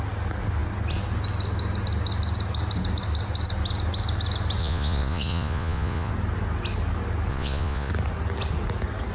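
Newborn chicks peeping faintly: a quick run of high peeps for about four seconds, then single peeps about once a second, over a low steady hum.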